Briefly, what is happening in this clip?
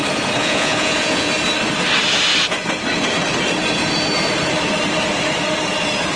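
Freight train of open-top hopper cars rolling past close by: a steady, loud rumble of steel wheels on rail.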